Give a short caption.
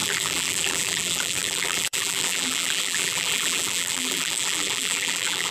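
Breaded chicken wings deep-frying in a wok of hot oil: a steady, busy sizzle with small crackles.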